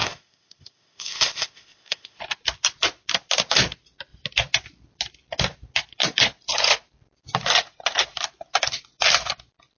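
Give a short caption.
Hands handling a Samsung Galaxy A12 phone box and its cardboard and paper packaging: irregular rustling, crinkling and tapping in quick runs with short pauses.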